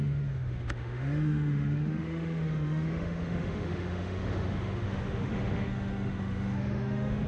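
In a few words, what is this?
snowmobile engine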